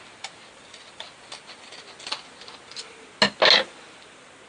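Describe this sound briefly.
Large scissors snipping through faux fur, giving scattered short, soft cuts and clicks.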